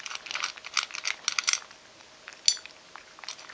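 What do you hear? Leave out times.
Ragdoll cat crunching dry kibble from a stainless steel bowl, in irregular bursts of crunches with sharp clinks against the metal bowl.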